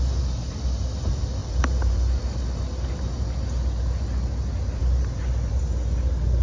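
Steady outdoor chorus of insects with a low rumble underneath, and a single sharp click about one and a half seconds in.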